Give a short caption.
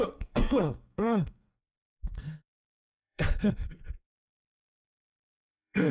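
A man coughing and clearing his throat in several short bursts.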